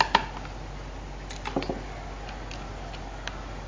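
Small clicks and taps of a small screwdriver and plastic parts on the underside of an Asus Eee PC netbook's case as it is put back together: two sharp clicks close together near the start, a few softer clicks a little before two seconds in, then faint scattered ticks.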